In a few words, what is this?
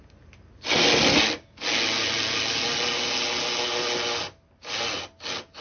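cordless ratchet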